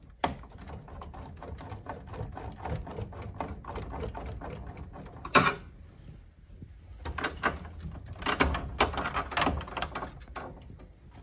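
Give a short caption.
Hand screwdriver turning long mounting screws into a card reader on a vending machine's metal door: a run of small metal clicks and scrapes as the screws are worked into their threads, with a few sharper clacks.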